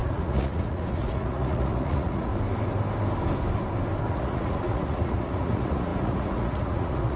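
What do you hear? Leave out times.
VW T2 camper's air-cooled flat-four engine running under way through a JK Stainless single quiet pack exhaust, heard from inside the cabin.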